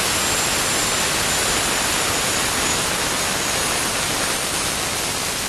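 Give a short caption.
Turbomeca Astazou 3N2 gas turbine running on a test bench: a loud, steady rushing noise with a thin high-pitched whine on top.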